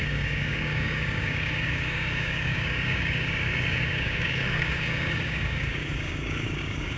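Honda ATV engine running steadily while riding, with wind and tyre noise on the camera microphone.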